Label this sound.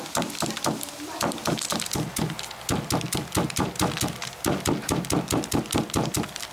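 knife chopping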